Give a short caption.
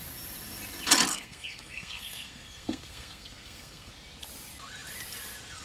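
A feeder rod cast: a swish.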